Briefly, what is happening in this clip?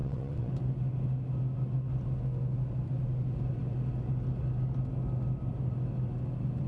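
Steady in-cabin car road noise while driving on a wet road: a constant low drone from the engine and tyres under a hiss of road noise.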